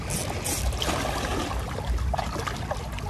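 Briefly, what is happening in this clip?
Small, calm sea waves lapping and trickling along the shoreline, with irregular low rumbles on the microphone.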